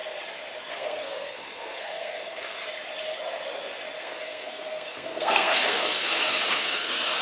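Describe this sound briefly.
Water spraying from a handheld shower head onto hair over a shampoo basin.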